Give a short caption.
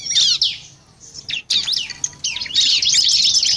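Bar-winged prinia (ciblek) singing hard: long runs of rapid, sharp high chirps broken by a few short pauses.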